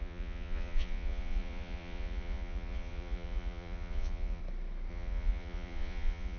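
Heuliez GX 127 city bus's diesel engine idling while the bus stands still, a steady low rumble. The level drops briefly near the end.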